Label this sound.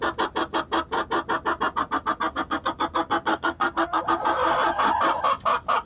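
chicken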